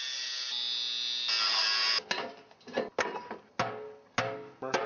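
Angle grinder cutting into the stove's metal, a loud steady grinding that shifts pitch as the load changes and stops about two seconds in. It is followed by about six separate hammer blows on the stove's metal body, some ringing briefly.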